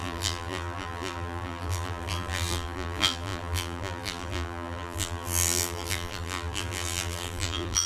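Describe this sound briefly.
Close-miked eating: wooden chopsticks clicking and scraping against a ceramic bowl and plate in many light, irregular clicks, with chewing and slurping from the bowl, over a steady low hum.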